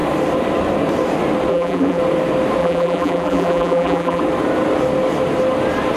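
Electric rack railcar of the Pilatus Railway climbing on its cog rack: a steady whine from the drive and gearing over a dense, even rumble of running noise.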